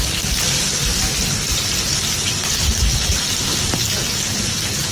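Tempering spices (chana dal, urad dal, cumin, curry leaves and chilies) sizzling in hot oil in a frying pan: a steady hiss with a few faint scattered pops.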